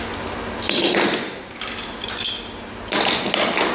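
Chain whip and cassette lock ring tool clanking against a mountain bike cassette as the lock ring is worked loose: a series of sharp metallic clinks and knocks, loudest about a second in and again about three seconds in.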